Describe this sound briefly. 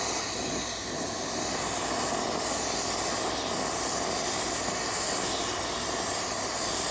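Hypertherm Powermax85 plasma cutter with a replacement hand torch cutting through 1-inch-thick steel: the steady hiss of the plasma arc and its air stream.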